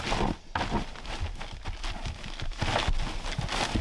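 Pregnant Weimaraner pawing, scratching and treading on fleece blankets, making irregular rustling and scuffing with soft thumps: nesting before labour.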